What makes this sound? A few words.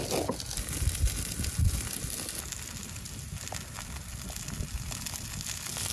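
sizzling meat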